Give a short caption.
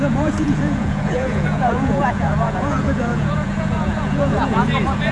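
Distant, indistinct voices of cricket players on the field over a steady low engine hum.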